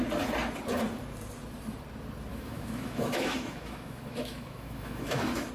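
Hydraulic excavators demolishing a concrete-frame building: a steady engine drone underneath, with several crashes and clanks of concrete and debris breaking. The loudest crashes come about three and five seconds in.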